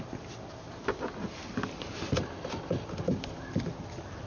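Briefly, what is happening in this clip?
A serpentine belt being worked off the engine pulleys by hand, with the tensioner released: a dozen or so light, irregular clicks and knocks of rubber belt, pulleys and tool.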